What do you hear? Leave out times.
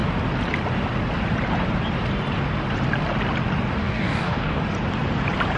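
Steady rushing noise of the flowing river, with wind buffeting the microphone; no distinct events.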